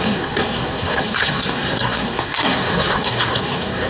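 A person chewing a mouthful of food close to the microphone: soft, wet mouth clicks and smacks at irregular intervals, with a few sharper ones.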